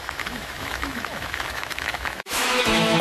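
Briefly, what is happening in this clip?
One long horn blast.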